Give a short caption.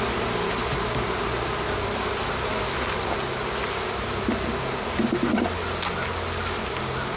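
Honeybees buzzing steadily around an open hive.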